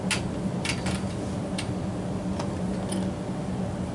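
Beyblade top plate spinning in a plastic stadium, with about five sharp, scattered clicks as it knocks against the stadium. A low steady hum runs underneath.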